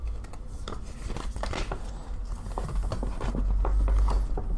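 Folded paper poster being unfolded by hand: a run of crinkling and rustling paper, with a sharper crackle a little under two seconds in.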